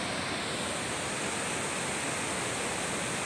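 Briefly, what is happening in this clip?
Water overflowing a dam spillway and a low weir and rushing over the rocky streambed below: a steady, even rush.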